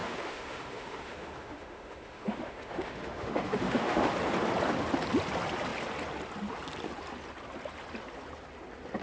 南濱公園, Hualien City - Rocks and waves
sound of the waves
Zoom H2n MS+XY
29 August, ~06:00